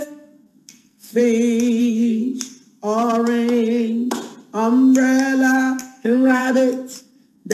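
A woman singing unaccompanied: about five short phrases of held notes, some with vibrato, with brief pauses between them.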